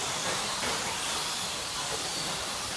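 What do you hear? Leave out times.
A field of electric 1/10-scale stock RC trucks racing on a packed-dirt track: a steady hiss of tyres and motors, with faint high motor whines over it.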